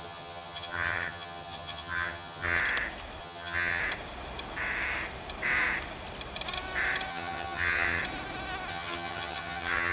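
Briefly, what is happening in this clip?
Insect buzzing: a steady, slightly wavering hum of bees in flight, with several pitches sounding together.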